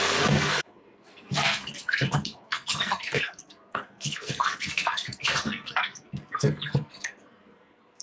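Kitchen faucet spraying into a bowl of water, cut off after about a second and a half. Then hands swish and rub snake gourds in the water-filled bowl, with irregular splashes and knocks against the bowl, until near the end.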